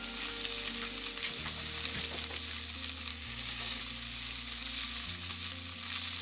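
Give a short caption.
Chopped vegetables (carrot, red onion, capsicum, peas and green beans) sizzling steadily in hot olive oil in a non-stick frying pan.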